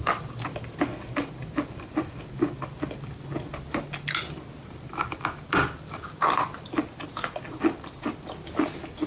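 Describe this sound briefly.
Chalk being bitten off a large block and chewed.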